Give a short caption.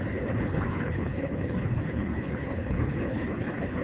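Intermodal freight train's well cars, loaded with containers, rolling past close by at speed: a steady, loud rumble of steel wheels on the rails with a faint ringing tone above it.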